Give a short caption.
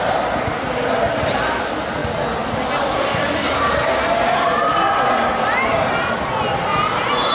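Basketball bouncing on a hard court during a 3x3 game, over a steady din of players' and spectators' voices.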